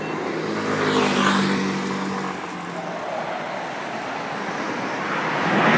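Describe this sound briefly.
F-16 fighter jet's engine roaring as it flies past overhead, with a wavering, phasing sound.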